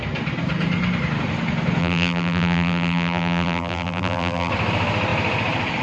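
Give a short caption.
Steady rumble of engines and road traffic, with a few sharp clicks.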